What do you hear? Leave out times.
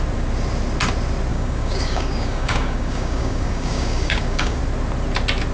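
Computer keyboard being typed on: scattered single key clicks and short runs of keystrokes.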